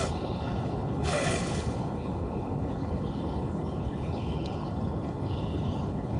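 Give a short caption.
Outdoor pond ambience: a steady low rumble with faint, scattered bird chirps.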